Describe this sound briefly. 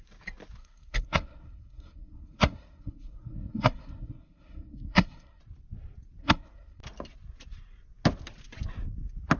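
Digging in stony ground.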